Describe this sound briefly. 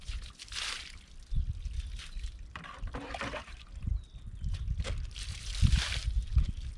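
Water poured and trickling over a dog's coat during a bath, in several separate gushes, over a low rumble.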